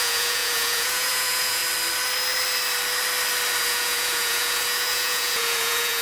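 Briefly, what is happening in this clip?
Electric belt file running at steady speed with a constant high motor whine, its abrasive belt hissing as it files a flat metal bar.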